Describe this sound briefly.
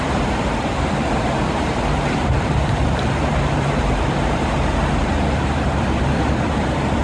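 Fast, churning floodwater rushing steadily past under a concrete bridge, a constant, even roar of water with a low rumble underneath.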